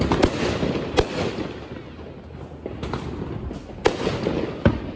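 Aerial fireworks bursting: four sharp bangs, two close together near the start and two more about four seconds in, with smaller pops and crackle between them.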